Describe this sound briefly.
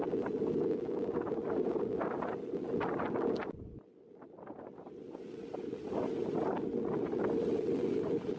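Strong wind buffeting the microphone with a heavy low rumble, over choppy waves washing in against a shore piled with driftwood logs.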